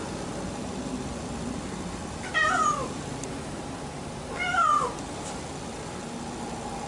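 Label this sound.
cat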